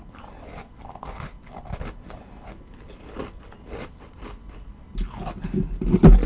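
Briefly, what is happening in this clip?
Close-miked chewing of ice: a steady run of soft, crisp crunches.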